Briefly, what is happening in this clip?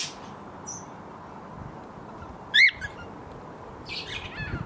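Cockatiels chirping and calling in short, scattered bursts, with a few harsher squawks among them.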